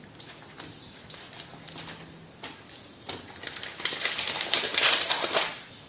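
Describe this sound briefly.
Parchment paper crinkling and rustling in bursts as it is peeled away from the side of a chilled cheesecake and its springform pan.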